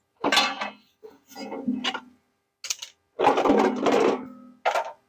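Stainless steel drum of a front-loading washing machine clanking and ringing as it is handled and lifted, in several separate metallic knocks, the loudest about three and a half seconds in.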